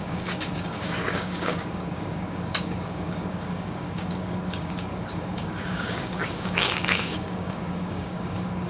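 Bites and chewing of juicy yellow watermelon slices, wet crunchy mouth sounds that come in bunches, loudest about six and a half seconds in, over a steady low hum.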